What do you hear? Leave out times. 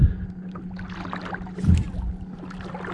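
Water splashing as a hooked red drum thrashes at a landing net beside a kayak, with a couple of dull knocks against the hull.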